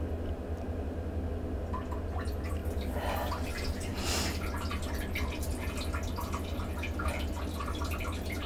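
Light water dripping and trickling in a small tiled bathroom, irregular small drips over a steady low hum.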